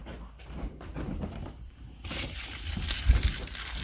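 A foil crinkle-ball cat toy crinkling in a hand, getting much louder about one and a half seconds in.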